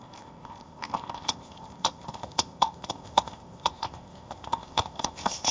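Metal spoon stirring milk and sugar in a glass jug, clinking irregularly against the glass several times a second, with a quicker run of clinks near the end. The stirring is dissolving ground sugar into the milk.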